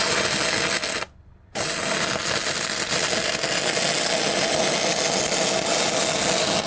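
Stick-welding arc from a 36-volt lead-acid battery-bank welder, 5/32-inch electrode on rebar. The arc strikes, goes out after about a second, is restruck half a second later, then runs steadily for about five seconds before breaking off suddenly.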